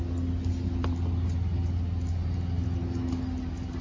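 A steady low hum, with a few faint light clicks of metal jewelry being handled.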